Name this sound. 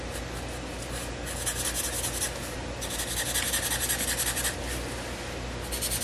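marker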